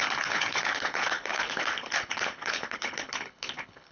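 Audience clapping, a short round of applause that thins to a few scattered claps and stops near the end.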